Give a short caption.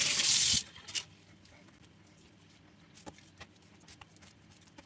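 Hands shaping bread dough into balls on a stone countertop: soft sticky pats and light clicks over a steady low hum.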